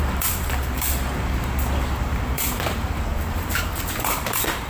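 Sepak takraw ball being kicked back and forth in a rally: about six sharp smacks of the ball off players' feet at irregular intervals, with a quick pair near the end, over a steady low rumble.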